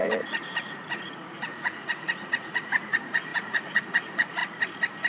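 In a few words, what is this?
animal calls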